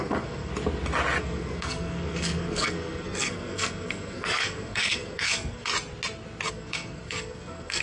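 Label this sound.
spoon on mortar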